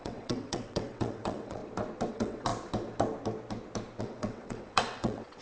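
A quick, even series of sharp clicks or knocks, about four a second, with one louder knock near the end.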